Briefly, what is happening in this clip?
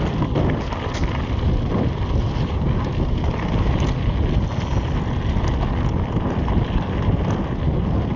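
Mountain bike descending a dirt singletrack.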